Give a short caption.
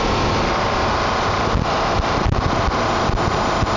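Volkswagen GTI's turbocharged four-cylinder engine running through an APR Carbonio intake, loud and mixed with wind on the external microphone.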